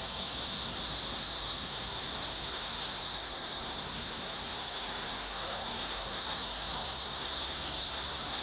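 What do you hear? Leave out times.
Steady, loud high-pitched hiss with a weaker low rumble beneath.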